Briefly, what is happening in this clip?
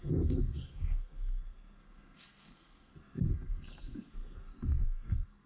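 Birds calling around a kayak on the water: repeated thin whistled notes and high chirps, over irregular low thumps and rumbles from the kayak and its gear.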